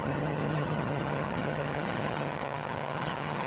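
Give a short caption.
Rhaetian Railway metre-gauge electric train, a locomotive hauling coaches, approaching.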